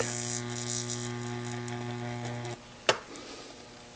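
Low-voltage-driven 70 kV X-ray transformer arcing across a paper-clip spark gap: a steady electrical buzz with a hiss over it, a pretty hot arc. The buzz cuts off suddenly a little under three seconds in, and a single sharp click follows about a third of a second later.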